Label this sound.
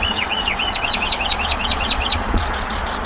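bird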